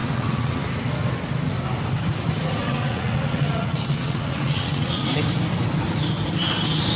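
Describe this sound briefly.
Insects droning in the forest: a thin, steady, high-pitched tone that does not change, over a low steady background rumble.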